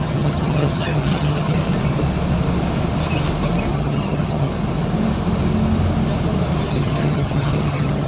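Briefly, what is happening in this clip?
Vehicle engine and road noise heard from inside a slowly moving vehicle: a steady low rumble that rises and falls a little with no sharp events.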